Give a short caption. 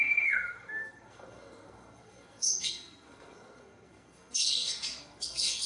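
African grey parrot calling.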